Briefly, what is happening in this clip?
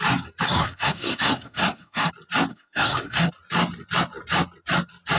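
Bottle gourd being grated on a stainless steel box grater.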